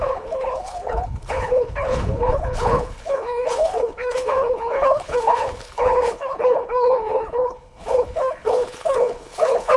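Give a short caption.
A pack of beagles baying on a rabbit's scent, several voices overlapping in a continuous chorus.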